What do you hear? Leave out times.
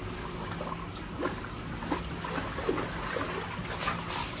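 Water sloshing and splashing in a plastic tub as a husky sits and moves about in it, in short bursts with quieter stretches between.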